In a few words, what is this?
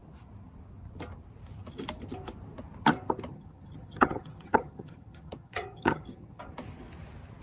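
clicks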